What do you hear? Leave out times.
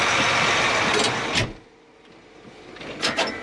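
John Deere 8235R tractor engine running steadily, heard from inside the cab while driving, with a few sharp clicks and knocks.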